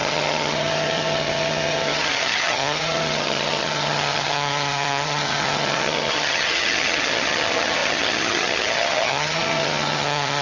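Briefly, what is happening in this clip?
Stihl 08 two-stroke chainsaw running at full throttle, cutting through wood with a somewhat blunt chain.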